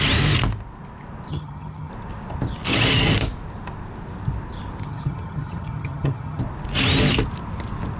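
Cordless drill boring pilot holes into wood siding, in three short bursts of about half a second each: one at the start, one about three seconds in and one about seven seconds in.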